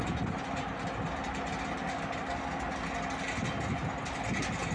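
Steady ship engine hum, with gusts of wind buffeting the microphone near the start and again toward the end.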